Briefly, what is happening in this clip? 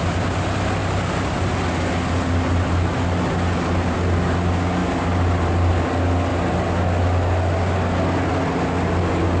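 Boat diesel engines running steadily as sand barges push through close by, over water churning and rushing in their wash.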